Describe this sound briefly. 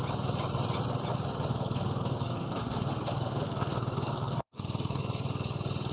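A small engine running steadily.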